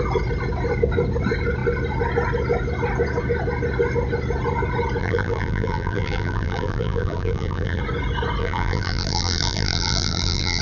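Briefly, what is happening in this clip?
Steady low rumble of a large passenger ferry's engines and deck machinery.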